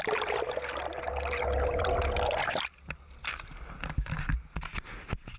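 Sea water rushing and gurgling over a GoPro's waterproof housing as it is dipped through the waves, with a steady hum under it. This cuts off abruptly about three seconds in, when the camera comes out of the water, and scattered sharp knocks and bumps follow.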